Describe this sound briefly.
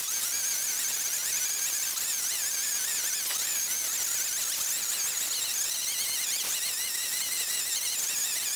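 Handling clicks and knocks.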